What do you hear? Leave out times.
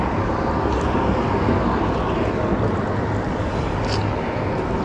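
Steady low rumble and hiss of wind and road traffic.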